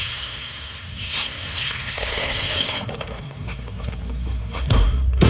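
Hissing spray in a few long bursts, followed by scattered clicks and two sharp knocks near the end.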